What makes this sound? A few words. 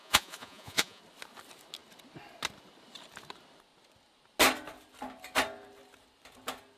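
wood splitting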